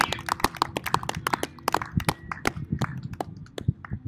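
Scattered applause from a small audience, individual hand claps several a second, thinning out near the end, with a few voices among them.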